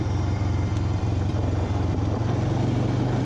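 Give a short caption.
Honda ATV engine running under way.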